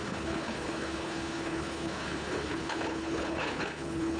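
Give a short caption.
Excavator running steadily with a constant whine over its engine hum, broken by frequent knocks and clanks as it works.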